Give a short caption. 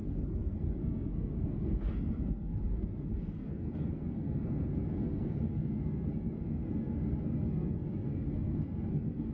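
Cabin noise of a Boeing 737-800 taxiing: a steady low rumble from its CFM56 engines at low thrust.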